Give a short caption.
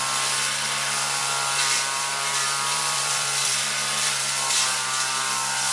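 Petrol brush cutter engine running at high revs while cutting dense weeds.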